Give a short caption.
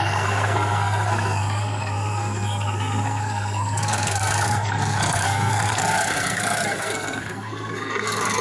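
Diesel engines of a JCB 3DX backhoe loader and a Mahindra 265 DI tractor running during sand loading.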